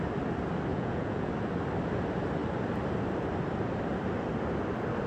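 Flash-flood torrent rushing through a mountain valley: a steady, dense rush of fast-moving water with no let-up.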